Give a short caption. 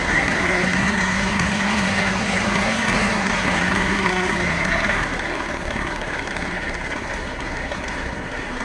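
X-Cell 60 model helicopter's glow-fuel engine running, heard close up from a camera mounted on the helicopter. The engine note is steady.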